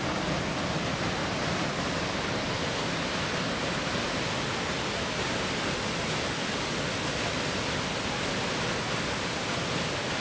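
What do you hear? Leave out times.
Niagara Falls: the water of the falls and the churning river below making a dense, steady rushing noise without a break.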